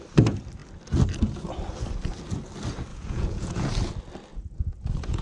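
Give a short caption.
Fish and gill net being handled on a boat's deck.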